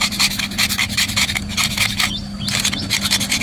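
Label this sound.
scraper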